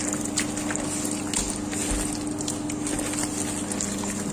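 A hand mixing raw chicken strips in a bowl with a wet coating of egg white, corn flour and soy sauce: soft squishes and scattered clicks, one sharper click about one and a half seconds in, over a steady low hum.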